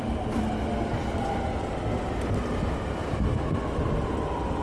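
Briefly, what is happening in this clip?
Mitsubishi IGBT-VVVF inverter and traction motors of a Sotetsu 10000 series electric train whining with a slowly falling pitch as the train slows, over the steady rumble of wheels on the rails, heard from inside the car.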